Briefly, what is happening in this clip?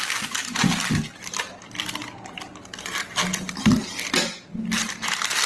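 Plastic packaging crinkling and rustling in irregular patches as a new motorcycle clutch assembly is pulled out of its bag, with a few short metallic knocks and clinks from the assembly being handled.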